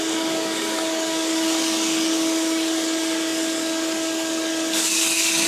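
Vacuum cleaner running with a steady droning hum, its hose end plugged by a child's hand stuck in it. About five seconds in, a louder hiss of rushing air joins the drone.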